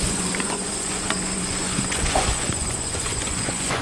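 Insects chirring in one steady, high-pitched, slightly pulsing drone, over a low steady hum. Both stop suddenly near the end.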